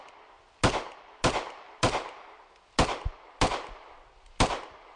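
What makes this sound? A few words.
pistol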